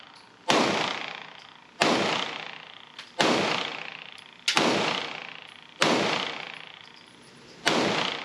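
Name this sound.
pistol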